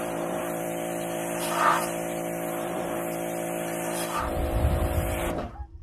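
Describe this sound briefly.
Pressure washer spraying a bus roof: a steady hiss of water over the even hum of the machine, with two brief surges as the jet hits the surface.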